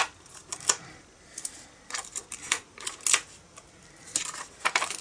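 Irregular short clicks, taps and crinkles of Stampin' Dimensionals foam adhesive dots being peeled off their backing sheet and pressed onto a cardstock tag.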